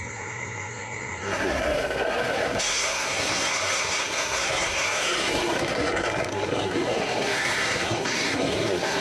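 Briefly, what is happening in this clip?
Power drill boring shallow holes into an MDF panel: two long spells of rough, grinding cutting.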